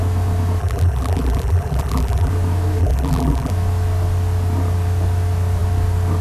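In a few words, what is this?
electrical hum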